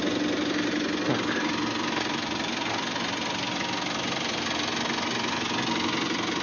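Nissan Terrano's TD27ETi 2.7-litre four-cylinder turbo diesel idling steadily.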